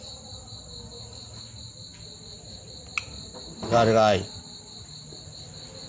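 A steady, high-pitched, finely pulsing insect trill runs throughout. A single short click comes about three seconds in, and a brief voiced sound from a person about four seconds in, which is the loudest moment.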